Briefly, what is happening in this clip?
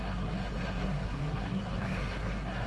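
Single-engine light aircraft's piston engine and propeller droning steadily, heard inside the cockpit.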